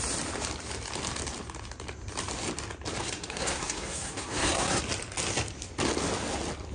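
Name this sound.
plastic bag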